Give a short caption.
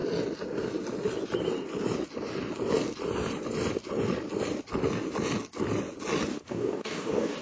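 A cow being milked by hand into a plastic bucket: jets of milk squirt in quick, uneven strokes into a bucketful of froth, making a rhythmic swishing.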